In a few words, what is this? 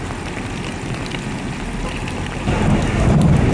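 rain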